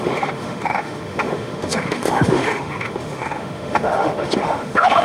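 Rio Grande wild turkey gobblers gobbling, several birds calling in short rattling bursts one after another, loudest in a dense stretch near the end.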